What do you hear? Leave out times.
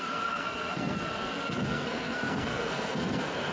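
Munich S-Bahn class 423 electric multiple unit accelerating out of the station, its electric traction drive whining in several tones that rise steadily in pitch as it grows louder. As it passes close by.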